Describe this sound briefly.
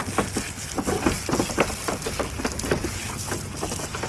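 Water spraying from a garden hose onto a goat's wet coat and the straw beneath: a steady hiss of spray with many small patters and splashes.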